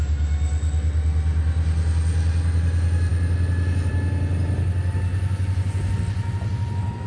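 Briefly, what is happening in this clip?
Diesel-electric freight locomotive pulling away with its train of hoppers, its engine giving a steady heavy low rumble.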